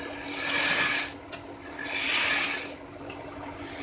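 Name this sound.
wood lathe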